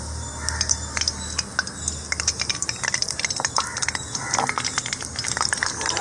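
Cooking oil pouring from a small pan into a cast-iron kadai, with a run of irregular crackles and ticks that grows denser about two and a half seconds in.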